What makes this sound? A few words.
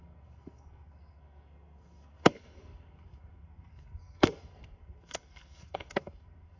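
axe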